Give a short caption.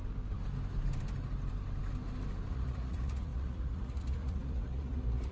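Ashok Leyland 1214 truck's diesel engine running steadily under way, heard from inside the cab, with a few light clicks now and then.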